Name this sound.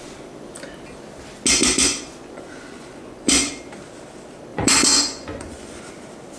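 utensil on bowl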